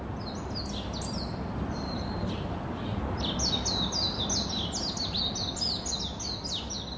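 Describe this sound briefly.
Songbirds chirping in fast, dense runs of high notes.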